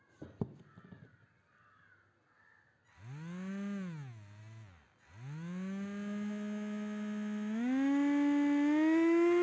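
Small 180-size brushed DC motor whining as its speed is varied from a joystick through an Arduino and speed controller: the whine starts up, rises and falls, dies out about four and a half seconds in, then spins up again and steps higher in pitch twice near the end. A single click just under half a second in.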